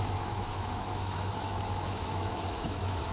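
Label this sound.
hum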